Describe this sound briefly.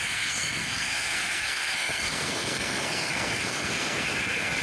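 Steady loud hiss of steam blowing from the open cylinder drain cocks of NSW 36 class steam locomotive 3642, clearing water from the cylinders as it gets under way.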